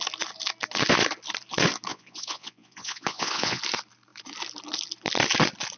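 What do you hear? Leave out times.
Foil wrappers of baseball card packs crinkling and tearing as the packs are ripped open and handled, in irregular bursts with short pauses between them.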